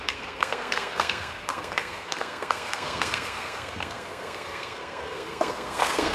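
Ice hockey play: sharp clacks of sticks on the puck and ice, scattered all through, with a longer scraping rush near the end.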